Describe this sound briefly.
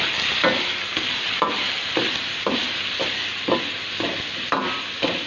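Chicken pieces sizzling in hot coconut oil in a steel wok, with a steady hiss throughout. A metal ladle stirs and scrapes the wok in two louder stretches.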